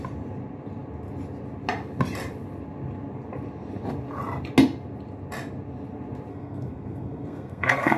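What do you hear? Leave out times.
Tableware at a meal: scattered clinks and knocks of a spoon and ceramic bowls and plates being handled.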